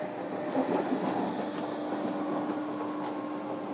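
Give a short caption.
Running noise heard inside a JR Kyushu 305 series electric multiple unit, motor car MoHa 305-106: a steady rumble with wheels clicking over rail joints.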